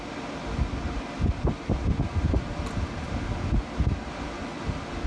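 Irregular low rumbles of wind buffeting the microphone over a faint steady hiss.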